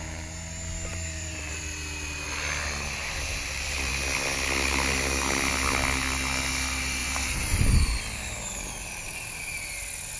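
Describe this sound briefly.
Align T-Rex 550 electric RC helicopter's motor and main rotor running with a steady, many-toned hum and whine as it comes down and lands.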